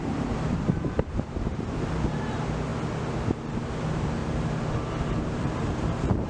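Wind buffeting the microphone over an outdoor city din, with a sharp knock about a second in.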